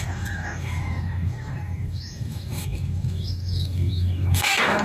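Luthang, a bamboo popgun fitted with a plastic bottle to make its report bigger, firing once near the end with a sharp pop as compressed air drives the bullet out. Before it, only faint bird chirps over a low steady hum.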